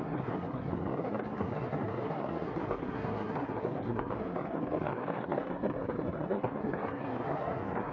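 Loud, steady rush of wind buffeting the microphone of a camera on a moving bicycle, covering any other sound.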